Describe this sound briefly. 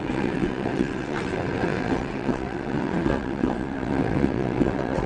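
Passenger coaches rolling past on the rails: a steady rumble of wheels, with frequent sharp clacks as the wheels cross rail joints.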